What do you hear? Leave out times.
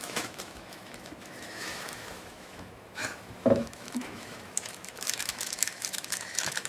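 Packaging wrappers crinkling and crackling in someone's hands, as something is unwrapped.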